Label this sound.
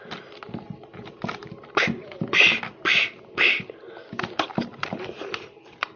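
human voice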